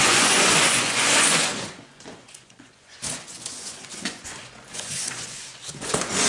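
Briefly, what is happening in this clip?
Large cardboard box being handled and turned over on a concrete floor: irregular rustling, scraping and knocks of cardboard.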